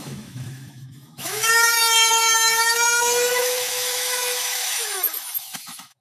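Handheld electric wood router switched on about a second in, running at a steady high whine for a few seconds. It is then switched off, and its pitch falls as the motor winds down.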